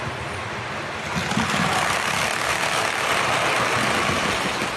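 HO-scale model train passing close by on the near track: a rolling noise of its wheels on the rails that swells about one and a half seconds in and eases off near the end.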